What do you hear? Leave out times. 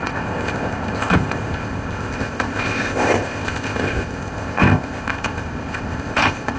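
Scattered knocks and clicks of a car's plastic engine undercover being pushed and shifted by hand to line it up.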